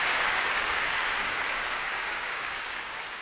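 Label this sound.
audience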